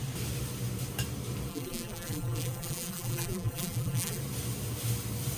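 Yakisoba noodles sizzling on a hot steel teppan griddle while two metal spatulas toss and chop them, with repeated short scrapes and clicks of the spatulas on the plate. The sizzle picks up about half a second in, over a steady low hum.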